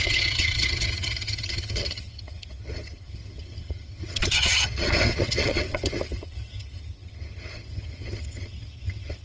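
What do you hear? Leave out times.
Enduro dirt bike engine running under throttle, heard loud and close from a camera mounted on the bike, its pitch rising and falling as the rider works the trail.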